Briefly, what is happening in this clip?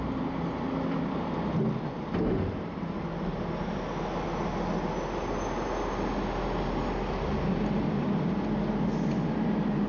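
Semi truck's diesel engine droning steadily as the loaded flatbed trailer rolls slowly, heard from a microphone on the trailer.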